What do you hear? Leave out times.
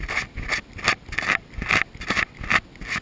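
A cat licking close to the microphone.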